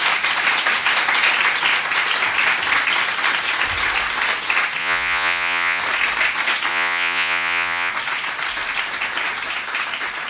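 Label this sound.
applause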